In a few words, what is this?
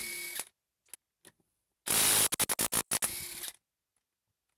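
impact wrench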